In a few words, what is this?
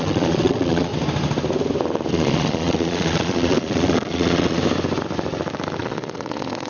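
motorcycle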